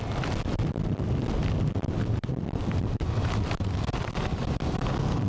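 Heavy wind buffeting the microphone of a moving motorcycle, a loud steady rumble, with hailstones striking in many sharp ticks.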